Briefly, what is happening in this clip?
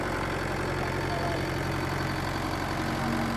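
Mahindra 5045 tractor's diesel engine running steadily near idle.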